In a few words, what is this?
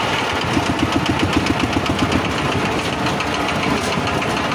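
tractor engine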